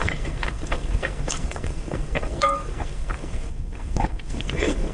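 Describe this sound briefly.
Close-miked eating: a person chewing and biting food.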